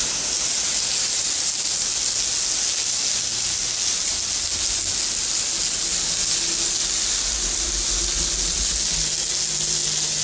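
A garden hose with a pistol-grip spray nozzle jetting water onto a concrete garage floor: a loud, steady hiss of spray striking the wet concrete, starting suddenly.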